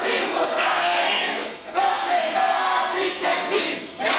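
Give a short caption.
A large crowd of marching protesters shouting slogans together, in repeated loud shouts with short pauses between them.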